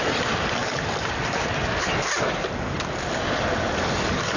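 Skateboard wheels rolling steadily over smooth concrete, with wind buffeting the microphone.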